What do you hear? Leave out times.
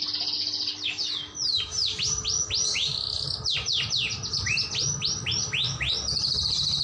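Canary singing: long runs of rapid trilled and repeated chirping notes, broken by a few short pauses.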